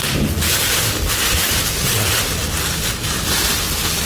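Plastic bubble wrap rustling and crinkling as it is unwrapped by hand, busiest in the first couple of seconds and quieter toward the end.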